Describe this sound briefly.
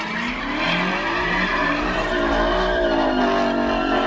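Cars doing donuts: engines revving up and down over tyres screeching almost without a break.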